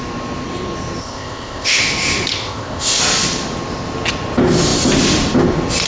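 A man's breathing: several short hissing breaths, the loudest about four seconds in, with a few light clicks of handling and a faint steady tone underneath.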